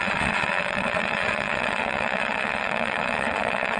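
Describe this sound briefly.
Sport-bike inline-four engine running at track speed, heard from the onboard camera under heavy wind roar.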